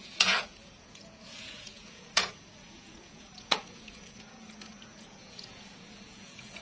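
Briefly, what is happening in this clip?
A utensil stirring pork adobo in a pan.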